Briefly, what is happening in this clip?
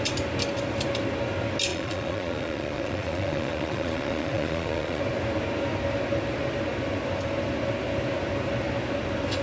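Steady mechanical drone with a constant hum, unbroken throughout.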